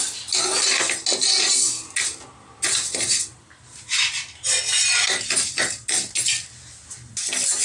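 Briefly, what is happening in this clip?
Steel ladle stirring and scraping split moong dal as it dry-roasts in a pressure cooker pot, heated until its raw smell goes. Quick scrapes and clinks of metal on metal mix with the rustle of the grains.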